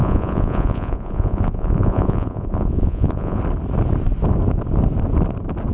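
Erta Ale's lava lake churning and spattering, making a deep steady rumble like surf with many sharp crackles and pops throughout.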